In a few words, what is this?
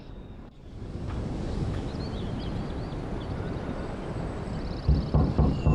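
door knock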